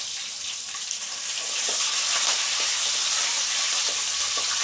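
Fresh curry leaves sizzling in hot oil with fennel and cumin seeds in a kadai. The sizzle grows louder about one and a half seconds in, as a slotted metal ladle stirs them through the oil.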